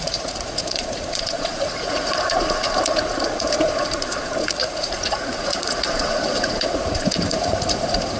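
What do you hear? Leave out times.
Underwater reef ambience picked up by a camera below the surface.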